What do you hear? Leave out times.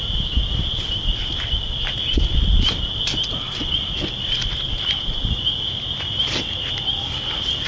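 A steady high-pitched chorus of night insects.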